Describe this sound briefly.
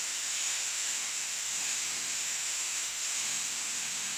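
Steam sanitizing machine jetting steam at 180 degrees, a steady high hiss.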